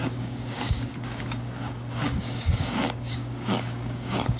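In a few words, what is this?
cornstarch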